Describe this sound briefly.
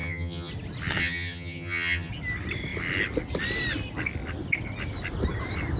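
Songbirds chirping and calling in quick, short, arching notes, some buzzy.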